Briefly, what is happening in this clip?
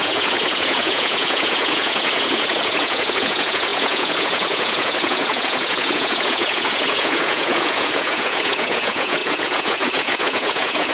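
Walang kecek katydid stridulating.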